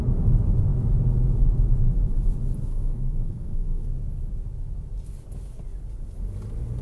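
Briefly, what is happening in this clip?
Toyota Corolla Hatchback's four-cylinder engine and road rumble heard from inside the cabin as the car pulls away and drives.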